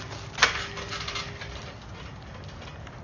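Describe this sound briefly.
Trampoline springs and frame clicking as someone shifts on the mat: a few scattered clicks.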